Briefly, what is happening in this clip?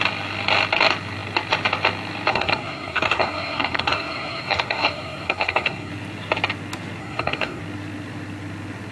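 Early-1960s Philips L2X10T transistor radio being tuned across the band: brief snatches of stations and crackle come and go through its small speaker.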